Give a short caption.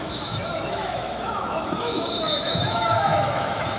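Basketball bouncing on a hardwood gym floor during play.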